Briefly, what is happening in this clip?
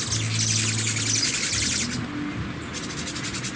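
Outdoor bird ambience: many short, high chirps repeating over a steady rushing background.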